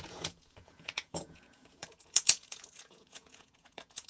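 Wrapping on a small boxed tarot deck being cut and torn open by hand: short, irregular crinkling crackles, with a sharp snap about two seconds in.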